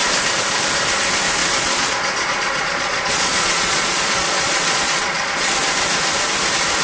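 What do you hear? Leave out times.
Paint sprayer running while a ceiling is sprayed.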